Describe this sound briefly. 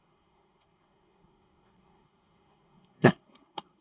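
Irregular sharp computer-mouse clicks, about a dozen.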